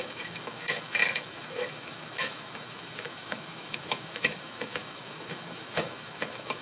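Metal lock pick clicking against the pins inside an old Yale push padlock's keyway during pin-by-pin picking. Irregular sharp clicks, the loudest about two seconds in.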